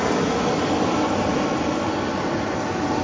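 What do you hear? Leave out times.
Boeing 717's tail-mounted auxiliary power unit (APU) running.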